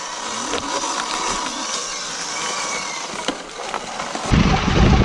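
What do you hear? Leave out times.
Riding noise of a Sur-Ron electric dirt bike on a dirt trail covered in leaf litter: a steady hiss of tyres and drivetrain with no engine note.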